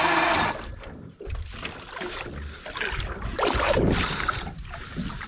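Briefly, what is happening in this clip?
Mercury boat engine running steadily on a fuel line patched with a wrap and zip ties.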